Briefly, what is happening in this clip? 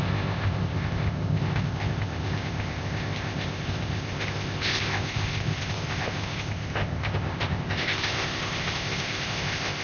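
Heavy rain drumming on a moving vehicle's windscreen and body over a steady low rumble of the engine and tyres on a wet road.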